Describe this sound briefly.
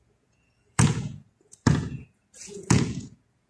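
Basketball being dribbled on a concrete court.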